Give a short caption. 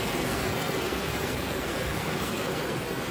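Steady rain falling, an even hiss of drops without a break.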